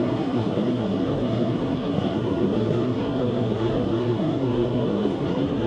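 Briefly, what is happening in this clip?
Cabin noise of a BMW 130i at speed: a steady drone from its 3.0-litre straight-six engine over loud wind and tyre noise.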